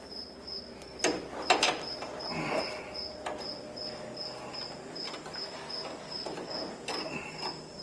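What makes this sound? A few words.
cricket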